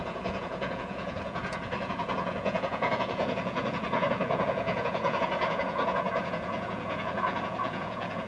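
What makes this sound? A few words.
steam train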